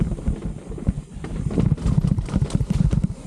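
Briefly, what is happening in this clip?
Rocky Mountain Altitude A70 mountain bike rattling and thudding over a rough dirt trail at speed, a dense, uneven run of knocks.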